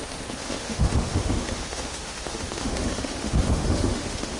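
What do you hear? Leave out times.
Steady heavy rain with thunder rumbling.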